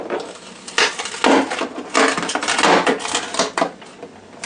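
Hard plastic knocking and clicking as the Ninebot One's side pad and plastic shell are worked by hand, about five louder knocks over a few seconds.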